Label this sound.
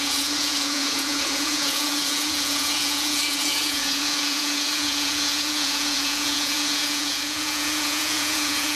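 blender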